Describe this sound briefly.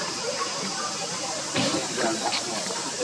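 Outdoor background of a steady hiss with faint, indistinct human voices.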